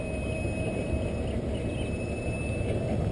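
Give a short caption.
Steady low rumble of a jet airliner flying high overhead, with a faint steady high whine.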